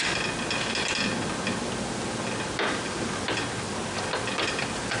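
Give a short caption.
Sharp, irregular clicks and light knocks from the parts of a BodyFloat Kinekt suspension seatpost being handled during a breakdown: metal linkage and coil spring parts tapping against each other. There are about ten clicks, spaced unevenly.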